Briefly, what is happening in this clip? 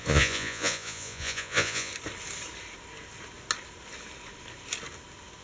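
Stiff card pages and pop-up flaps of a pop-up book rustling and clicking as they are handled and unfolded. The taps are scattered and light.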